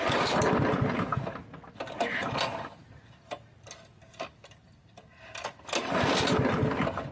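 Walk-behind lawnmower's small engine being pull-started: two long cranks on the recoil cord, about half a second in and again around five and a half seconds in, each followed by a shorter one, without the engine catching. The carburetor bowl had been drained, and fuel has not yet reached it.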